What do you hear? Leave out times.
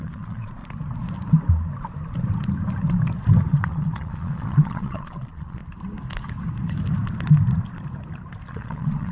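Water gurgling and rumbling in uneven low surges, with a faint steady high whine behind it.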